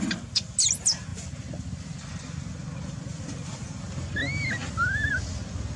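Newborn macaque giving short arched cries, two close together and then a lower third, about four seconds in. A few sharp high chirps come about half a second in, over a steady low background rumble.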